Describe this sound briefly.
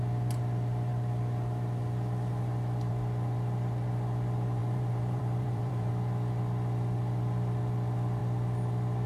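Steady low electrical hum with several overtones from running aquarium equipment.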